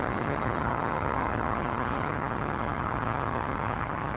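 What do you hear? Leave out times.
Two rear-mounted CF34 turbofans of a Bombardier CRJ regional jet on final approach, giving a steady jet rumble that slowly fades as the aircraft descends to the runway.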